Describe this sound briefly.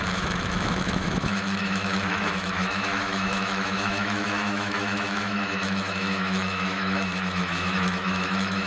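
SK450 quadcopter's brushless motors and propellers humming steadily in flight, close-up from the camera mounted on the frame.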